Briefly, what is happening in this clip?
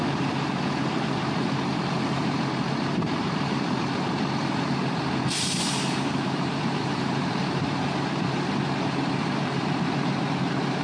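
1991 International 4900T dump truck's diesel engine idling steadily while the dump box is lowered.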